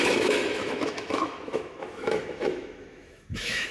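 Plastic and stainless-steel bowls clattering and knocking against one another and the wire dish rack as they are pulled out, then one solid knock near the end.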